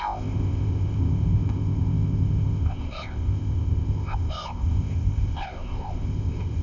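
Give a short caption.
A cat meowing over and over in short rising-and-falling cries, many of them in quick succession, over the steady low rumble of road noise inside a moving car.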